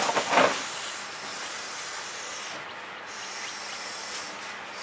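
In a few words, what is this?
dog footsteps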